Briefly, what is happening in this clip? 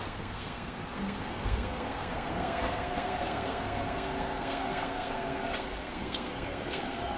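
Steady machine hum with a held tone that fades and returns, likely from a motor-driven grater running.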